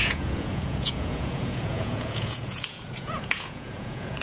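Dry bun rusks being broken apart by hand: several short, crisp snaps and crackles over a low steady hum.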